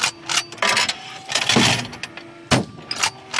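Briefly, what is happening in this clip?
Shotgun fire at clay targets: a string of sharp cracks.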